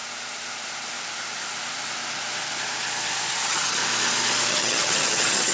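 Ritter R703 edge sander running, its 2-horsepower Baldor motor and sanding belt making a steady, quiet, smooth hum and hiss that slowly grows louder. Near the end the machine is switched off: the hum stops and a whine falls steadily in pitch as the motor begins to spin down.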